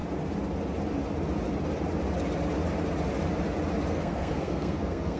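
Steady low hum of a JK Machinery VibroMax grain cleaner running, its sieve housing shaken by two electric vibration motors. The vibration is soaked up by the spring mounts, so the machine runs smoothly while standing unbolted on asphalt.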